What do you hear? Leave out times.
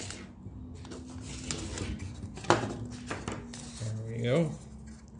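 A knife cutting and scraping through blue polystyrene foam board, in scratchy strokes. Sharp knocks of tools being handled come between them.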